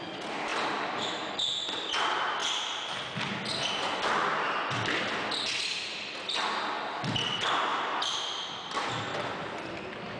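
Squash rally: the rubber ball cracking off the walls and racquets at irregular intervals, a hit every second or so, with short high squeaks of court shoes on the wooden floor.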